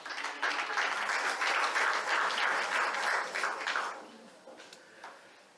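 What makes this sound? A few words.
audience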